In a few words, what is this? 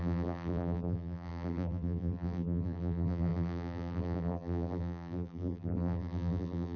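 semi truck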